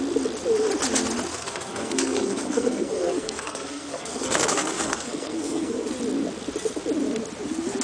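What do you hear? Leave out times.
Domestic pigeons cooing almost without pause, a low rolling coo of the kind a male gives while bowing and fanning his tail in courtship display. A few sharp clicks are heard now and then.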